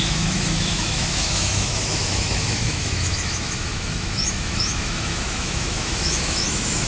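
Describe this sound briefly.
Outdoor street ambience: a steady rumble and hiss.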